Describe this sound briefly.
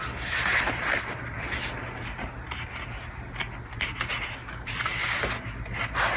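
Pages of a photo book being turned by hand: faint paper swishes and rustles, with two short sharp ticks.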